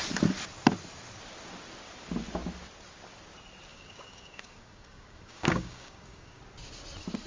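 Hands mixing and shaping a mashed fish and potato cutlet mixture: a hissing, crackling rustle at the start, then scattered soft pats and one louder thump a little before the end.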